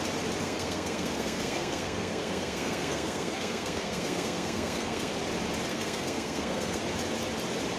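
Steady background noise with a faint low hum, like ventilation or machinery running in a workroom.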